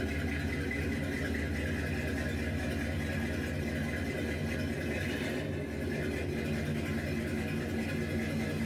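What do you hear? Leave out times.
1973 Buick Electra 225 Limited's 455 V8 idling steadily while the car is eased forward at low speed.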